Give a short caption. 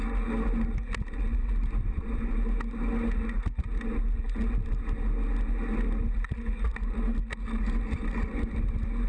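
Wind buffeting the microphone of a camera worn by a moving BMX rider, mixed with the rumble of bike tyres rolling on the paved track. Loud and steady.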